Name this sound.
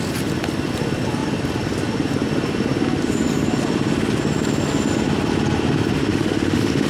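rumble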